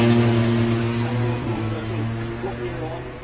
Silverstone Circuit, Towcester, UK - british motorcycle grand prix 2022 ... moto grand prix ......
british motorcycle grand prix 2022 ... moto grand prix free practice four ... outside of copse ... dpa 4060s clipped to bag to zoom h5 ...